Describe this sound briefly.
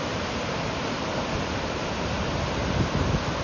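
Ocean surf breaking and washing up the shore: a steady rushing noise.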